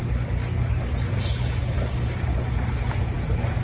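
Steady low background rumble, with one faint, short high chirp from a hummingbird about one and a half seconds in.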